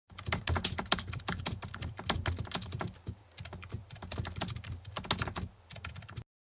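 Rapid, irregular clicking and tapping that starts abruptly under half a second in and cuts off abruptly near the end.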